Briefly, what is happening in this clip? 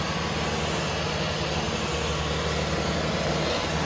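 Dyson V15 Detect cordless stick vacuum running steadily, its Laser Slim Fluffy cleaner head pushed across a hard floor.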